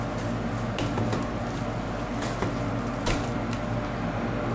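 Steady droning hum of commercial kitchen machinery, such as an extraction fan, with a few light clicks and taps at irregular moments as a steak is seasoned with pepper.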